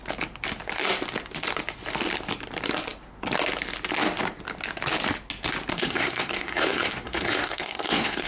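Packaging crinkling and tearing as a boxed drone controller is unwrapped: irregular rustles throughout, with one sharper crackle about half a second in.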